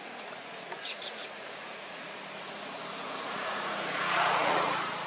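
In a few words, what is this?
vehicle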